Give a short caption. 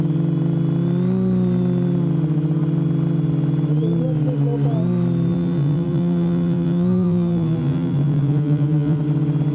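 Multicopter's electric motors and propellers running, heard from a camera on the aircraft itself.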